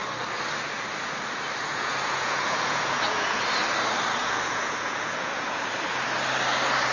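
Street traffic: a steady rush of car engines and tyre noise, with a low engine hum that fades early on and swells again near the end as vehicles pass.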